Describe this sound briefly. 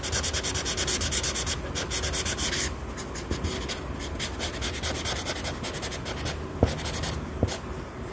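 Sharpie felt-tip marker scratching across lined notebook paper in a string of short strokes.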